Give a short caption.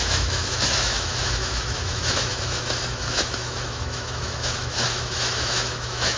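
Close-up ASMR rustling and crackling of hands and crinkly white material worked right against the microphone, with a steady low rumble from the handling.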